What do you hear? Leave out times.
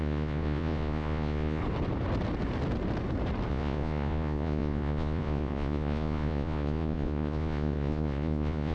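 Passenger train running at high speed, heard from the coach door: steady wind buffeting the microphone over the noise of the wheels on the rails.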